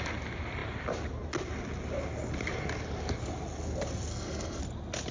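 Skateboarding on concrete: a steady rolling rumble of wheels with sharp board clacks, the loudest about one and a half seconds in and another near the end.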